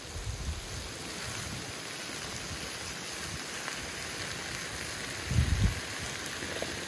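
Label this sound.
frying food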